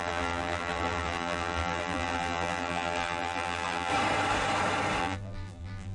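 Handheld propane torch burning with a steady, loud hiss as it heats a rusted hydraulic line nut on a truck's clutch slave cylinder to free it; the flame is cut off abruptly about five seconds in.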